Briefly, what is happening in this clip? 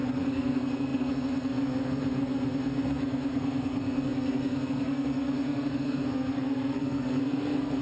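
TBS Discovery quadcopter's electric motors and propellers buzzing steadily in flight, heard from its onboard camera.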